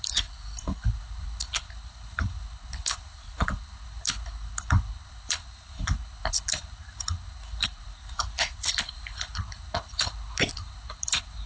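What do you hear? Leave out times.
Soft, irregular clicks and taps as clay pieces are pried out of a cube mold tray one at a time and set down, with fingernails ticking against the mold. Two duller knocks come late on.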